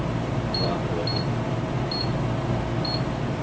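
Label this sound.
beep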